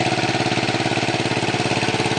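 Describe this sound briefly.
Walk-behind power tiller's engine running steadily as the machine works a flooded paddy field, puddling the soil for planting.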